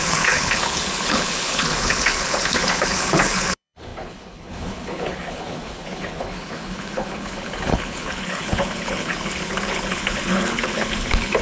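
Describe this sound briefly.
Flour-battered chicken wings deep-frying in hot oil: a steady sizzle with scattered pops and crackles.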